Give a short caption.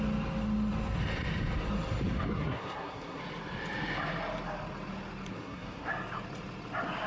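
School bus diesel engine running at the stop, a steady low rumble.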